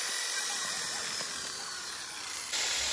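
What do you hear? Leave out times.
A workshop tool running with a loud, steady hiss.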